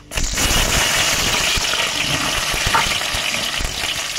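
Finely chopped onions tipped into hot oil in a pan about half a second in, setting off a sudden loud, steady sizzle of frying.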